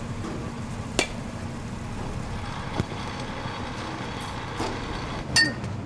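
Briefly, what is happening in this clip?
Baseball bat hitting balls thrown by a pitching machine in a batting cage.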